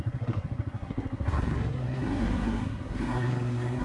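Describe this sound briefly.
2018 Yamaha Kodiak 700 EPS ATV's single-cylinder four-stroke engine running under varying throttle while being ridden.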